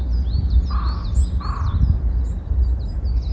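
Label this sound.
birds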